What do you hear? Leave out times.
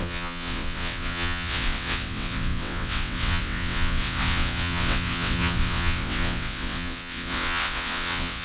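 Bicycle tyres rolling over dry fallen leaves on a dirt trail: a steady crackle with scattered sharper snaps and clicks.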